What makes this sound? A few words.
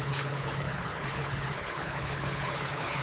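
machine hum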